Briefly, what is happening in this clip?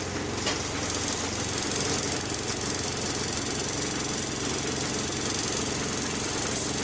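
Bus diesel engine idling with a rattle, heard from inside the passenger saloon.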